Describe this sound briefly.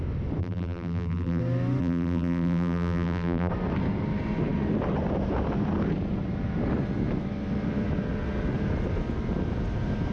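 Engine of a moving vehicle running over steady wind and travel noise, its pitch rising and falling several times as it speeds up and slows.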